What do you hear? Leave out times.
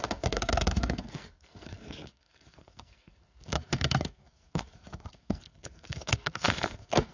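A cardboard box being opened: its packing tape is slit and torn, and the cardboard flaps scrape and rustle.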